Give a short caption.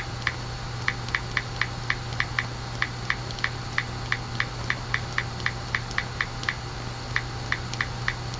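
Typing.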